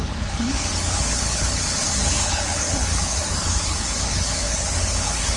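Steady low background rumble with a hiss, and a brief sound that slides quickly down in pitch right at the start.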